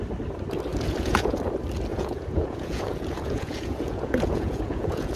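Steady low rumble of a small fishing boat with wind buffeting the microphone, under scattered wet clicks and rustling from a heap of freshly caught anchovies and shrimp being stirred on deck.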